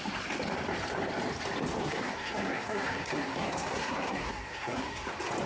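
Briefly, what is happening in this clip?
Heavy hail coming down with rain: a dense, steady rushing hiss broken by many sharp clicks of hailstones striking.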